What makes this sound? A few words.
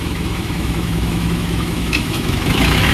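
tractor engine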